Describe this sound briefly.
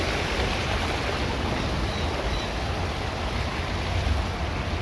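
Wind buffeting a phone's microphone: a steady rushing hiss over a low rumble that does not change.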